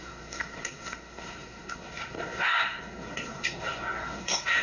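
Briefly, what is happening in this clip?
A dog barking.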